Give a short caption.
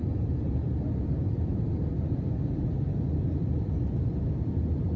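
Steady cabin noise of a jet airliner on approach with the flaps extended: an even, loud rumble of engines and rushing air, heavy in the low end.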